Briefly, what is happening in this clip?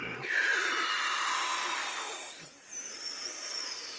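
A person making whooshing spaceship fly-by noises with the mouth.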